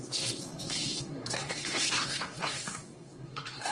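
Sheets of paper rustling and crackling as they are picked up and handled, in a busy run of short bursts over about two and a half seconds, with a smaller rustle near the end.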